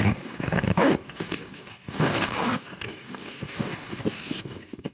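A small fabric bag on a pram being undone and opened by hand: a few bursts of rustling and handling noise, strongest in the first second and again about two seconds in.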